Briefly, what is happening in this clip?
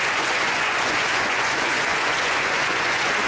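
An audience applauding steadily, with dense, even clapping.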